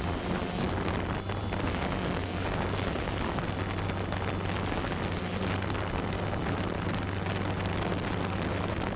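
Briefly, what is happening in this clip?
A small engine running steadily at constant speed, with a high thin whine above its hum, and wind buffeting the microphone.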